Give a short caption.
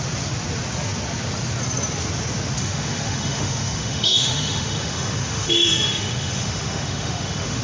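A loud, steady low rumble, of the kind that road traffic or a running engine makes.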